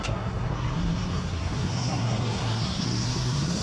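Road traffic passing on a multi-lane road: steady engine and tyre noise, with one vehicle's engine note getting louder from about a second in as it approaches.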